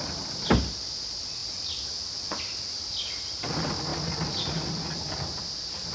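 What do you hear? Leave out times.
A steady, high-pitched chorus of summer insects.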